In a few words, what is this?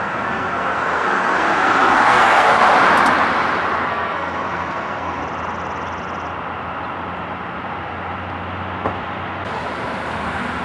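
traffic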